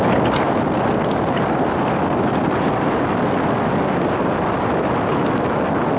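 Steady road and wind noise of a car driving: a constant rush with no change in pitch or level.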